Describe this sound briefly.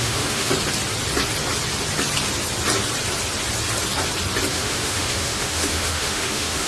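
Steady rain falling on broad leaves, with scattered drops ticking sharply close by.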